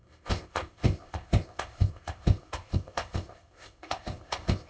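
Pampered Chef Rapid Prep Mandolin slicing lettuce as its plunger is pumped: quick, sharp clacking strokes at about four a second, pausing briefly near the start and again about four seconds in.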